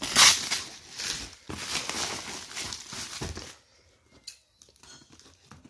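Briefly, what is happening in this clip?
Black plastic bubble wrap and a cardboard parcel being handled and cut open with scissors: crinkling plastic and tearing tape and cardboard in irregular bursts, with a few sharp snips.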